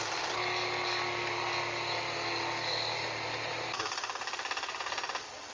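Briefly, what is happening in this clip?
Small engines of radio-controlled model airplanes running steadily in flight, with a rapid, chattering buzz.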